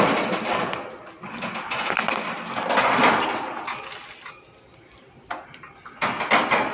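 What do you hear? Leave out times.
Seed rattling and rustling as it is put into a bird cage, with sharp clicks from the wire cage. It comes in two busy spells.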